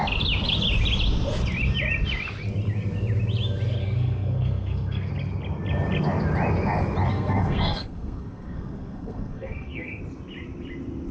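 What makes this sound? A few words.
turaco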